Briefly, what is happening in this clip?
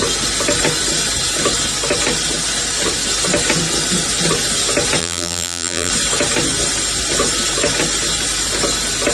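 Automatic induction brazing machine running.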